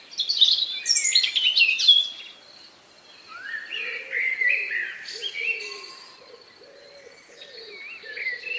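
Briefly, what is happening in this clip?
Several birds singing at dusk, phrases of varied whistles and chirps starting and stopping throughout.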